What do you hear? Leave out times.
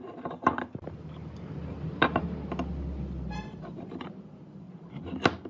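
Hand tools being handled on a wooden workbench: scattered knocks and clicks of tools set down and picked up, with scraping and rubbing as a marking gauge is drawn along a pine board.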